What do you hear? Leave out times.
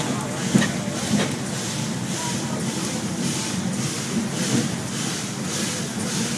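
Narrow-gauge train carriage running along the track.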